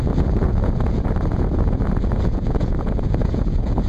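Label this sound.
train horn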